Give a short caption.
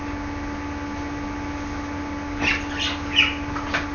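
Budgerigar chirping.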